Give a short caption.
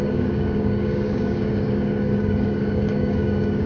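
Steady cabin drone inside a Boeing 737 MAX 8 waiting on the ground with its CFM LEAP-1B engines at idle: a constant low hum with several steady tones, unchanging throughout.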